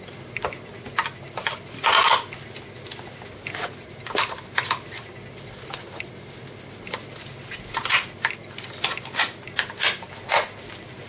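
Scattered clicks, taps and short rustles of hands handling a small plastic camera-mounted shotgun microphone and its box, loudest in a quick cluster about two seconds in.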